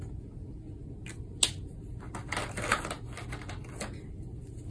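Scattered light clicks and rustles of hands handling a sheet of bubble wrap and rummaging among plastic markers in a plastic cup, with a sharp click about one and a half seconds in and a quick run of clicks near the middle.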